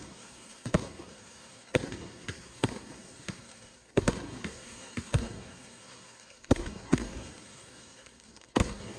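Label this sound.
fireworks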